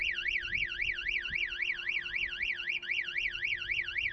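Angler Armor boat security system siren sounding, a fast warble sweeping up and down about four times a second. It is the intruder alarm, set off by the accelerometer sensor when a locker lid is opened.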